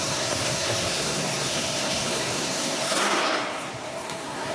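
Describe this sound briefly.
PERFECT WFB 380B edge banding machine running during a test, a steady hiss with a faint steady hum.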